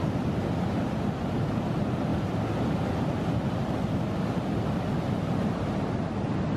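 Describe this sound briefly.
Whitewater of a river waterfall and rapids pouring over rock ledges: a loud, steady rush of water that holds even throughout.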